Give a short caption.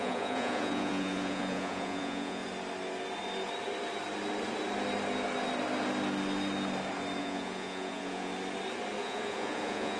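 Shark Powered Lift-Away NV681UKT upright vacuum cleaner running on carpet.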